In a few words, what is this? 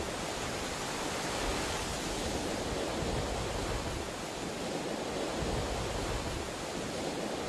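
noise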